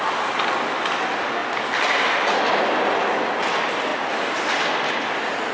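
Ice hockey game sound in a rink: a steady din of skates on ice and spectators, with several sharp clacks and thuds of sticks, puck and boards as players battle along the boards.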